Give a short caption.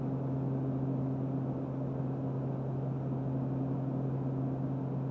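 Steady cabin drone of a Beechcraft King Air's twin turboprops heard from the cockpit, with the propellers at maximum RPM on the approach: an even low hum with a fainter overtone over a wash of engine and airflow noise.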